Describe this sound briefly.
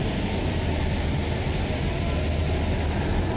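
Steady rushing noise with a constant low hum inside a bored concrete metro tunnel, the general din of air and machinery in the tunnel; it holds even, with no separate events.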